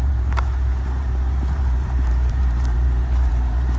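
Storm wind buffeting the microphone as a steady deep rumble, with faint footsteps in snow and a single sharp click about half a second in.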